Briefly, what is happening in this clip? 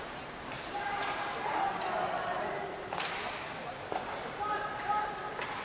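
Ice hockey game play: sharp cracks of sticks and puck hitting at irregular intervals, about six over the stretch.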